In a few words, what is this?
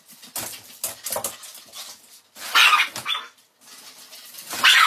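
dog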